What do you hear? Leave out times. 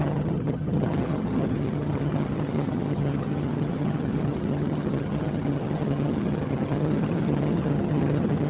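Quad bike engine running steadily at road speed, with wind rushing over the microphone.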